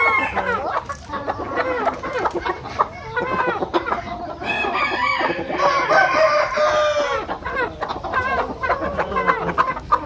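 Nanicão chickens clucking steadily, with a rooster crowing once in a long call about halfway through.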